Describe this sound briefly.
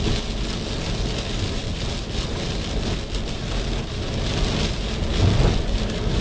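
Rain falling on a moving car's windshield and body, heard from inside the cabin, over the steady rumble of tyres on a wet road.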